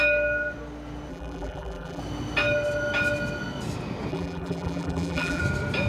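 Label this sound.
streetcar bell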